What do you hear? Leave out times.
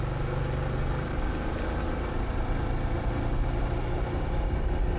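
Small motorcycle's engine running under way, with wind rushing over the action camera's microphone.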